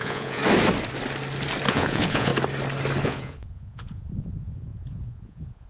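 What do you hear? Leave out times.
Chainsaw engine revving up and down repeatedly under the throttle.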